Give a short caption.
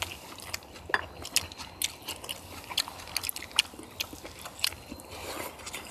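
Several people chewing and biting into braised spicy chicken and chewy baby octopus, with frequent small clicks of chopsticks against bowls and a few louder wet mouth sounds.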